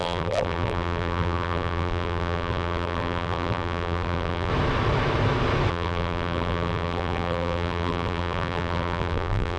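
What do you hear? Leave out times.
Inside a Saab 9-5 Aero driven hard on a motorway.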